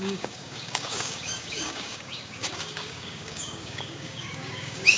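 Small birds chirping, many short high chirps in quick succession, with one sharper, louder squeak about five seconds in.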